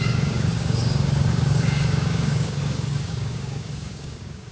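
Motor vehicle engine running steadily with a low-pitched sound, fading out over the last two seconds.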